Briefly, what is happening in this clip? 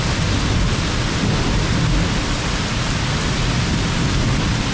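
Rain falling steadily as an even hiss.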